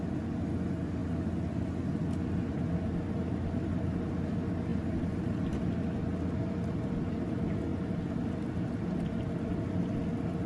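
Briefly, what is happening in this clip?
Steady low rushing hum with a few faint steady tones in it.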